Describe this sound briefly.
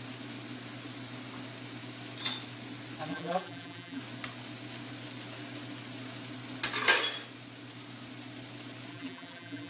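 Eggs frying in a pan, a steady sizzle over a low hum. A few sharp taps stand out.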